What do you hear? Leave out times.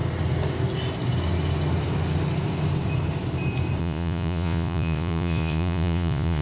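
A steady low mechanical hum.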